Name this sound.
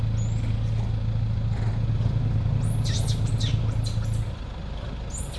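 engine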